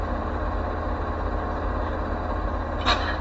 Sound effects > Other mechanisms, engines, machines
A recording of a contact mic attached to the inside of a train from a recent trip to London.